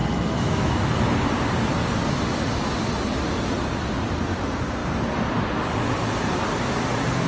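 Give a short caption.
Tokyo Metro 02 series subway train pulling into the station past the platform end and slowing. Wheels rumble on the rails, with a falling electric whine as it brakes and a few sharp clicks over rail joints.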